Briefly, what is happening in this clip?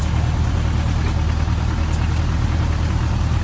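Land Rover Defender's engine running steadily at low revs, a low drone heard from inside the cab.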